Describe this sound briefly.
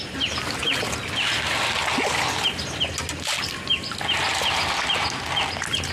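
Fish feeding at the surface on floating feed pellets: irregular splashes and sharp slurping pops, a few of them louder.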